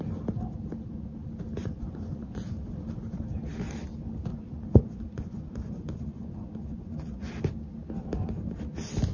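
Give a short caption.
Pen writing on a greeting card: faint scratching strokes and small ticks as a message is signed, over a low steady hum.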